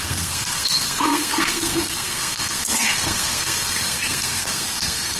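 Cauliflower pakoda pieces sizzling in hot oil in a kadai. A few clinks and scrapes of a steel slotted spoon against the pan come in the first half as the pieces are lifted and moved.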